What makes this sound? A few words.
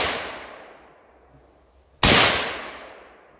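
rifle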